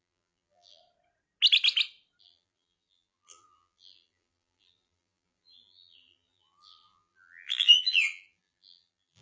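Ruby-throated bulbul (kutilang emas) singing two short, bright phrases: a quick run of notes about one and a half seconds in, and a louder phrase of rising and falling notes near the end.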